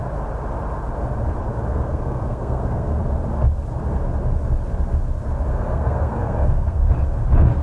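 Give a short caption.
Steady low rumble of a coach bus on the move, heard from the driver's seat: engine and road noise.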